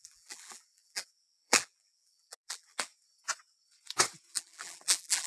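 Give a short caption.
An oil palm harvesting chisel (dodos) on a long metal pole is jabbed repeatedly into the bases of the palm fronds, making a run of sharp chopping knocks.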